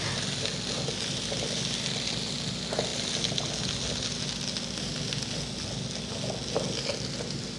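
Charque (dried salted beef) and diced potatoes frying in oil in a pan, a steady sizzle, with a few faint scrapes and clicks from a silicone spatula stirring them.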